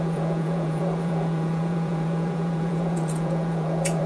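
Steady low hum with an even hiss, and a faint click or two near the end.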